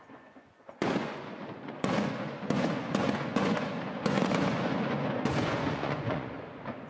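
Daytime aerial fireworks shells bursting overhead. A single sharp bang comes first, then about a second and a half later a rapid string of loud bangs, their echoes running together into one rumble that dies away near the end.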